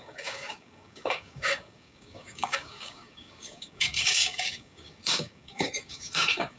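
A small glass jar with a metal screw-on lid being opened and handled: a short scraping rattle as the lid is twisted, then several sharp clinks of glass and metal.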